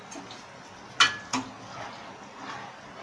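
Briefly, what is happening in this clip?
A few light clicks and knocks on a gas stove being turned off.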